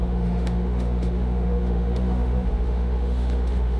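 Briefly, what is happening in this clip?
Cardboard box handling with a few light knocks.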